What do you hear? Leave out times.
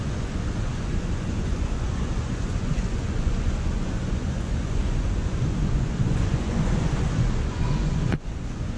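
Steady low rumbling hiss of an indoor swimming-pool hall, with no distinct events.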